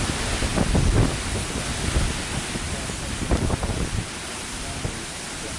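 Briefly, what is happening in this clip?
Hurricane wind and heavy rain: a steady rushing hiss.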